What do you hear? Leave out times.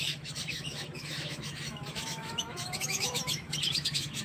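Many caged parakeets and cockatiels chirping and chattering at once in a dense, continuous twitter, over a steady low hum.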